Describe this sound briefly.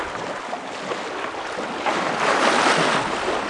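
Water washing and splashing along a sailboat's hull as it sails.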